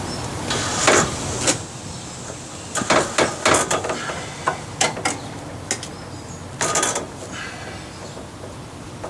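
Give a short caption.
Rope being pulled tight and tied off at a metal hook: a run of short, irregular rasps and creaks as the rope slides.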